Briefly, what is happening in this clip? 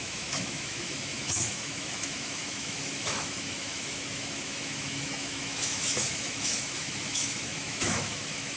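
HighTex 204-370PRO heavy-thread decorative-stitch sewing machine. A few light knocks come first.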